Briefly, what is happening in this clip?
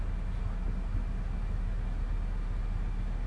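Steady background noise of the recording microphone: a strong low hum under an even hiss, with no distinct events.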